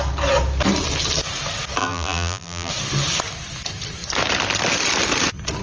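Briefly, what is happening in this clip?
Kitchen cooking sounds: a metal spoon scraping and knocking against a non-stick frying pan and a plate, with sharp clinks.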